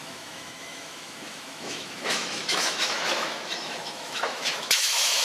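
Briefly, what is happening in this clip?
Freight cars rolling slowly past, steel wheels clicking over rail joints.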